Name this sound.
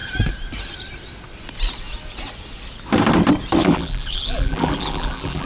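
RC crawler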